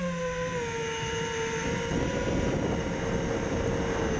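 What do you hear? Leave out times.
An FPV quadcopter's motors and propellers whine, heard from the onboard camera.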